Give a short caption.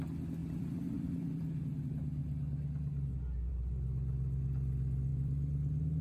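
Off-road vehicle's engine running at low speed under changing throttle, its pitch rising and falling slowly.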